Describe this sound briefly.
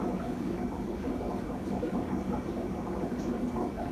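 Aquarium airstones bubbling steadily, a continuous busy bubbling with a faint high whine underneath.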